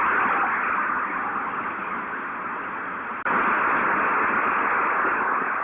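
Loud steady hiss of static from an old speech recording, carrying on with no voice over it. It sinks slightly for a couple of seconds, then jumps back up suddenly a little over halfway through.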